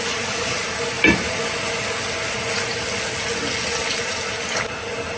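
Red lentils sizzling in a hot frying pan as they are stirred with a wooden spatula, with one sharp knock about a second in. Water is then poured into the pan, and the sizzling drops away near the end.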